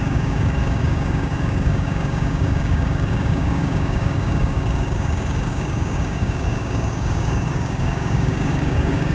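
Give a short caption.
Steady wind rush buffeting the microphone of a moving bicycle riding at about 30 km/h, heaviest in the low end.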